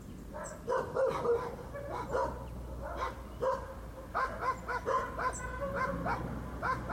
S.G. Bosco Street, Pavia, Italy - barking dogs
dogs barking in the country. a Car passes on the dirt road with puddles.
28 October, 11:15